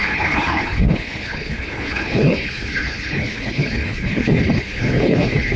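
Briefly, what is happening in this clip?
Mountain bike rolling fast downhill on a dirt and gravel trail.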